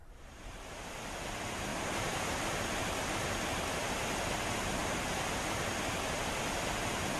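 Rushing water of a waterfall pouring into a creek: a steady, even roar that fades in over the first two seconds and then holds level.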